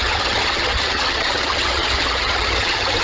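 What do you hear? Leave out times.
Small stream running steadily over a rocky cascade.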